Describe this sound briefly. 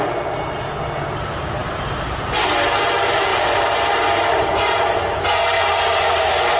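Grade crossing bell ringing rapidly over the low rumble of an approaching diesel train.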